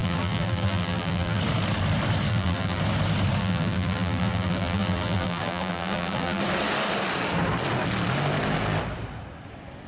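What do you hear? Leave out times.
Drag racing cars' engines running at high power, loud and unbroken through burnouts and launches.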